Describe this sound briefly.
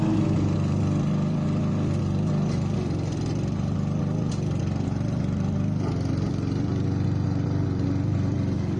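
Cub Cadet walk-behind petrol lawn mower running steadily while cutting grass.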